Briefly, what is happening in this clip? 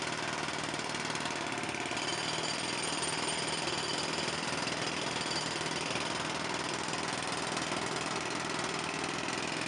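Jackhammer hammering continuously at a rapid, even rate, breaking up pavement for a fire hydrant installation.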